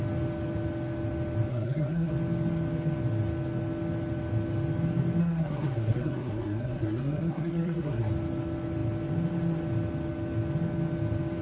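Hyrel Hydra 3D printer humming steadily while its SDS-30 syringe head dispenses silicone. Several steady tones are heard, with a lower sound underneath that swells and fades about every two seconds.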